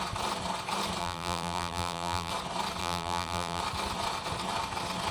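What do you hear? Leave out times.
Hand-cranked coil-winding machine turning steadily, its gears and turn counter making a rapid, even mechanical whirr as copper wire is wound onto a wooden former for a drill motor's replacement field coil.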